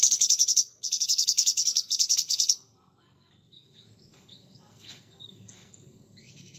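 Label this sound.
leafbird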